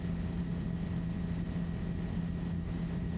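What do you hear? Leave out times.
Helicopter in steady flight, heard from on board: constant engine and rotor noise with a strong steady low hum and fainter higher whines, unchanging throughout.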